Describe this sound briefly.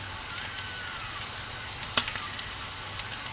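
Burning wood or charcoal fire crackling: a steady hiss broken by sharp pops at irregular moments.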